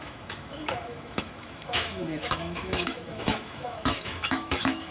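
A metal spoon clinks and scrapes against cookware as fried soya chunks are tipped into a pan of masala paste and stirred. The clicks come irregularly, thickest near the end, over a light sizzle from the hot oil.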